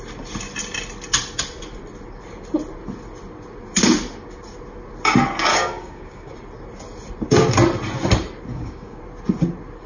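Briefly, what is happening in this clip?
Dry pet food being scooped from a bin into a stainless steel bowl: kibble rattling against the metal bowl in a series of separate clattering bursts.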